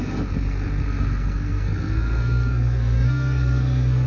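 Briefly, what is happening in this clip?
Caterpillar 906 compact wheel loader's diesel engine revving up and dropping back in turns while it manoeuvres.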